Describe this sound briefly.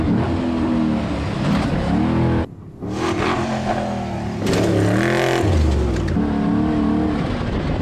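Class 6100 off-road race truck's engine heard from inside the cab, revving up and falling back again and again as the throttle is worked through the course, over a constant rattling drivetrain and chassis noise.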